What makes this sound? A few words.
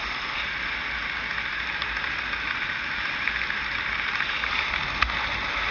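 wind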